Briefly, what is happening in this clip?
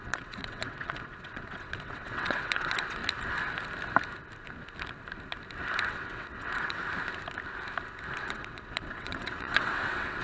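Raindrops tapping on a handlebar-mounted action camera while riding a 1998 BMW R850R motorcycle in heavy rain, over a steady muffled rush of wind and wet-road noise with the motorcycle running underneath. The noise swells a few times later on.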